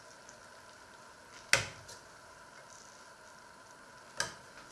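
A metal ladle clinks sharply twice against the dishes while food is served from a stainless steel pot, the first clink louder, each with a short ring, over a faint steady hiss and a few light taps.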